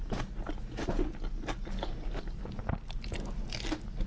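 Close, crisp crunching and chewing as a person bites into and chews a crusty fried pastry, picked up right by a clip-on microphone, with many irregular sharp crackles.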